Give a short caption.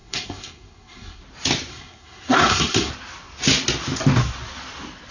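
Lhasa Apso puppy barking at its own reflection in a mirror: short, separate barks.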